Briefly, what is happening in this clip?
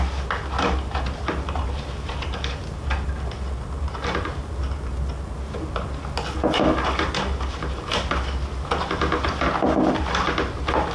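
Handling sounds from working loose the rawhide lacing and knots of a hand-made frame drum: scattered small clicks, taps and knocks as the drum's wooden frame is moved, over a steady low hum.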